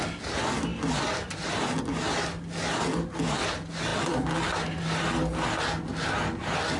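Sheet aluminium rolled back and forth through an English wheel, a rhythmic rubbing swish about twice a second, one for each pass. The panel is being wheeled under light pressure to raise and feather out a compound curve.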